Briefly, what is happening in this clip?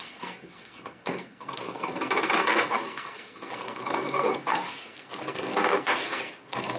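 Scissors cutting through a paper sleeve pattern.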